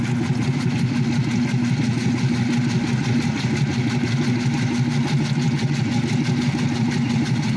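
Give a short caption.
Frigidaire 1-18 top-load washing machine agitating: a steady motor and drive hum under water churning and sloshing in the tub.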